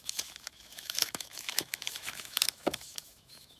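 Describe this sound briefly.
Clear plastic film being peeled off a new phone's retail box and crinkling in the hands.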